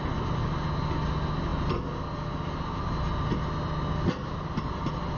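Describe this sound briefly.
Ship's engine-room machinery running steadily.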